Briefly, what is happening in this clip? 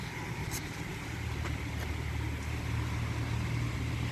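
Automatic car wash running: motor-driven rotating brushes spin against a car body under water spray.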